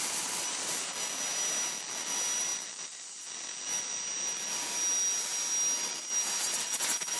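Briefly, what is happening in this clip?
Kingtech K80E model jet turbine running steadily: a loud jet hiss with a high, steady whine.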